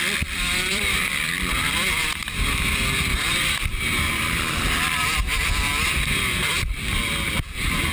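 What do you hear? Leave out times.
KTM motocross bike's engine racing, its pitch rising and falling again and again as the rider works the throttle and gears around the track, with brief dips in the sound here and there.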